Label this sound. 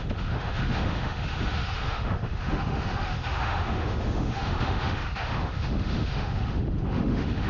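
skiing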